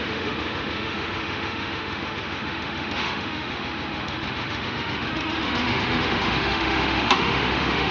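Diesel tractor engine running steadily close by, getting louder and deeper about five and a half seconds in, as tractors are set to tow a trolley out of the mud. A single sharp click near the end.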